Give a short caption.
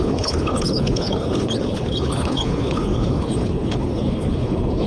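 Steady wind and sea noise with scattered light clicks and taps.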